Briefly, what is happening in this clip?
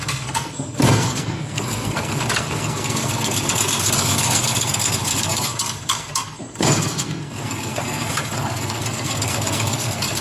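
Automatic chain-link fence weaving machine working 4 mm wire: a steady mechanical run with a fast, even clatter.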